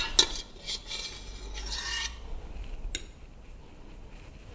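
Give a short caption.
Metal spoon scraping around the inside of a stainless steel stockpot to gather the last of the cooked carrot salsa.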